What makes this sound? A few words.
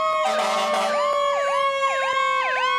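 fire engine siren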